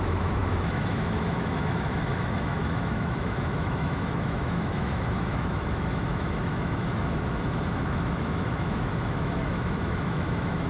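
A large farm machine's diesel engine running steadily close by, its pitch stepping up about half a second in.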